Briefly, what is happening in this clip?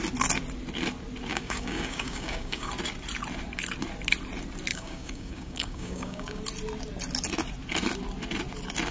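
A person biting and chewing crisp extruded soya chips close to the microphone: irregular crunches throughout.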